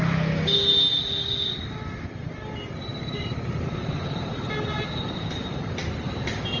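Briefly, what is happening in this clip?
Street traffic on a flooded road: motorcycle and small vehicle engines running, with horns tooting now and then over a steady noisy hum.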